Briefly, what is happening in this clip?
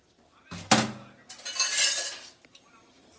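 Metal kitchen utensils clattering while a smaller cookie scoop is fetched.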